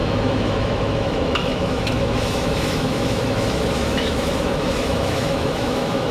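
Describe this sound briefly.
Steady rush of a gas wok burner under udon noodles cooking in sauce in a carbon-steel wok.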